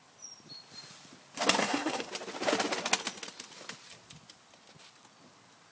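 English Carrier pigeons' wings flapping: a loud flurry about one and a half seconds in, in two bouts lasting about two seconds together.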